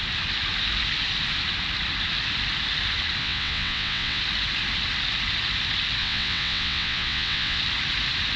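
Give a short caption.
A small stream bubbling and flowing steadily: a continuous hiss of running water.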